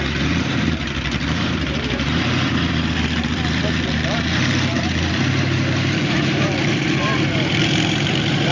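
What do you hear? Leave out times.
Heavy vehicle engines running, their pitch stepping up and down as they rev, under the chatter of a crowd of onlookers.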